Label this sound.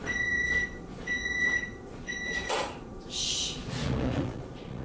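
oven timer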